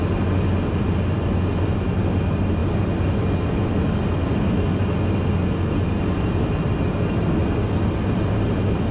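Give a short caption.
Single-engine Robin light aircraft in cruise flight, heard from inside the cockpit: a steady, unchanging drone of piston engine and propeller.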